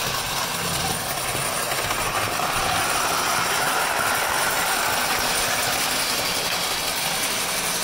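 Bachmann New York Central 4-8-4 Niagara model steam locomotive running light along model railroad track: a steady whir of motor and wheels on the rails that grows louder as it passes midway through, then fades.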